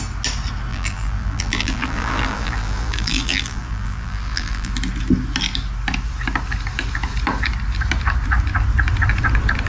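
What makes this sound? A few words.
stirring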